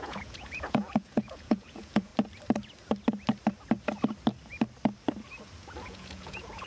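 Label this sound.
quail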